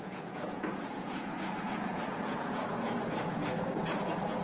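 Squeegee scraping over a wet vinyl decal in quick repeated strokes, pushing the soapy application water out from under the stripe.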